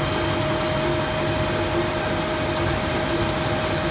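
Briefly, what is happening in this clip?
Milling machine running steadily: a constant whine over even machine noise.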